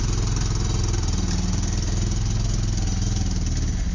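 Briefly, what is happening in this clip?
Arctic Cat side-by-side UTV engine running under load as it tows a pallet-based platform, its pitch shifting as it pulls.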